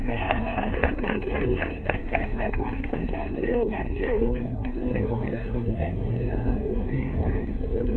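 Indistinct voices of players calling out across a baseball field, busiest in the first half, over a constant low rumble and a steady low hum.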